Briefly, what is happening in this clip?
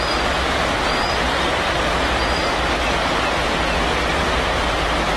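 Steady rushing outdoor ambience, an even noise like moving water or wind.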